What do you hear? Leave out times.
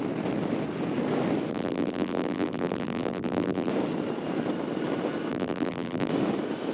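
Four turbofan engines of a Boeing 747-400 freighter run up to takeoff power.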